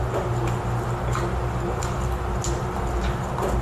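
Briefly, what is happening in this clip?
A person chewing crispy fried pork belly with the mouth close to the microphone.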